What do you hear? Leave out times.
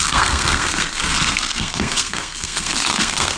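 Black plastic stretch wrap crinkling and tearing as it is cut with scissors and pulled off a cardboard box.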